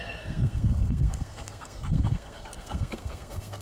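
German shepherd panting close to the microphone, with strong wind buffeting the microphone.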